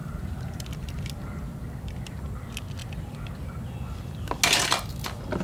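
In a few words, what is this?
plastic balls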